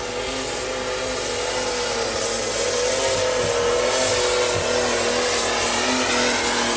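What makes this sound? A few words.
tractor engine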